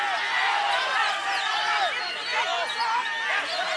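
Many caged songbirds whistling at once, with people's voices calling and shouting over them: a dense run of short, arching whistled notes with no break.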